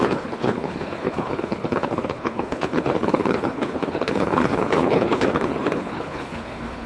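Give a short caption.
A dense fireworks barrage: many shells and crackling effects pop and crackle at once, merging into a continuous rattle.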